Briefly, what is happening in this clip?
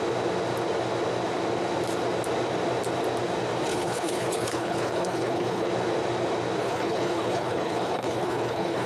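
Steady machine hum of room noise, with faint scattered ticks and paper rustles as fingers press a strip of washi tape and stickers onto planner pages.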